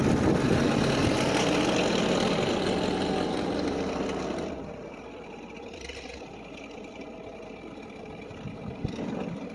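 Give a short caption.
Ford 5610s tractor's diesel engine running under load as it pulls a box blade over gravel.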